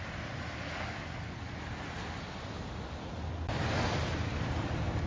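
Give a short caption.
Sea waves washing onto the shore, with wind buffeting the microphone.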